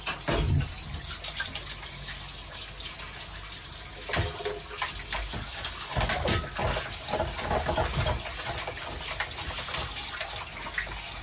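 Kitchen tap running into the sink while something is washed under it by hand, with a few knocks and clinks against the sink.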